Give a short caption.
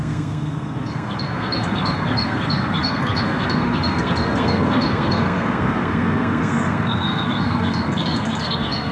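Small birds chirping.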